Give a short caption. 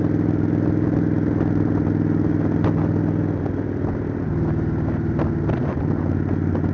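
Kawasaki Vulcan motorcycle's V-twin engine running under way, its pitch climbing as it accelerates.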